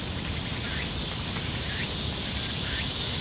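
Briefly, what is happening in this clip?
Dense, steady high-pitched insect chorus filling a summer woodland.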